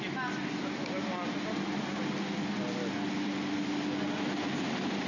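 Indistinct chatter of people's voices in a large hall, over a steady low hum.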